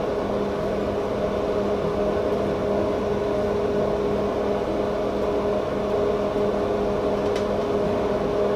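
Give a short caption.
Steady electric hum of a kitchen fan motor, with even-pitched tones over a soft rushing noise.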